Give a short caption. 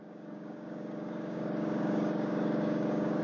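Crossfire C3 12-inch subwoofer driven with a low bass test tone near 45–50 Hz, heard as a steady buzzing hum. Four sharp clicks break it as the tone is switched, and after each one the level drops and swells back up.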